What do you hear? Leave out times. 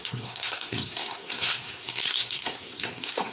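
Plastic chocolate wrappers and cellophane crinkling and rustling as the wrapped bars are handled and tucked into a basket, with an irregular run of small crackles.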